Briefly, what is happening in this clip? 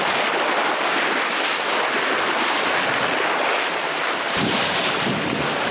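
Water rushing and splashing along the hull of a Hanse 455 sailing yacht under way, in uneven surges as the bow wave breaks, with wind buffeting the microphone.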